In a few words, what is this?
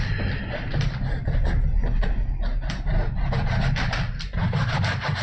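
paintbrush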